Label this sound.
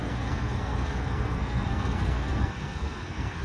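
crane engine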